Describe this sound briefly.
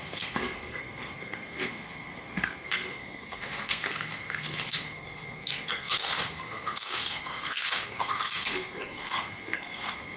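Crisp, thin flatbread crackers crunched between the teeth while being eaten, close up. There are scattered single crunches.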